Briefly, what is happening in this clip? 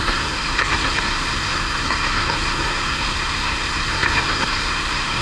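Steady hiss of the recording's background noise.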